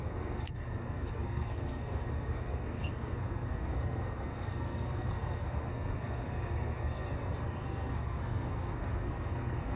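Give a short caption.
Wind buffeting the microphone: a steady low rumble.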